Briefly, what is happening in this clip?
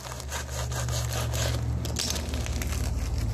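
Bubble wrap and plastic packaging being pulled and torn off a parcel by hand: continuous crinkling and tearing with sharp crackles.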